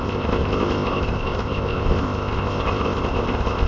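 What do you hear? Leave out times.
Steady wind rush buffeting the microphone, with tyre and road noise, from a road bike ridden at speed.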